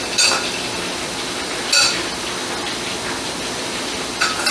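Metal canning lids clinking against a glass bowl of hot water as they are moved with a plastic lid wand: a faint clink early, one loud ringing clink about two seconds in, and a short ringing one near the end, over a steady background hiss.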